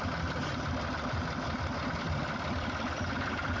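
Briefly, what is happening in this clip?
Six-cylinder diesel engine of a Dutra tractor idling steadily, with an even pulse and no change in speed.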